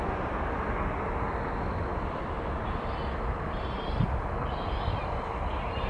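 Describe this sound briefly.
Steady distant rumble of a twin-engine wide-body jet airliner's engines on the runway.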